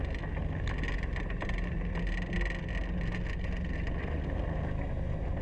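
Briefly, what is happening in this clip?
Steady, loud wind rumble on the microphone mixed with the rush of water along the hulls of a Hobie Cat 16 catamaran under sail.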